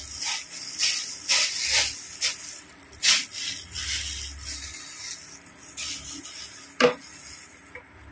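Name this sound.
plastic gloves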